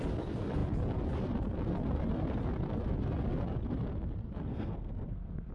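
Wind buffeting an action camera's microphone from a moving car, over a low rumble of road noise. It grows fainter near the end.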